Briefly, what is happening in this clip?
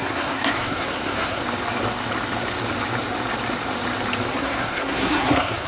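Minced chicken cooking on a high gas flame in a non-stick pan, its juices bubbling and sizzling steadily.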